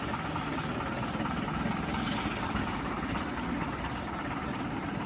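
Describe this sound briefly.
Mahindra tractor's diesel engine running steadily at low revs.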